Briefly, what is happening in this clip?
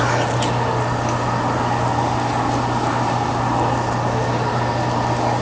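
Steady low ventilation hum of a small restaurant room.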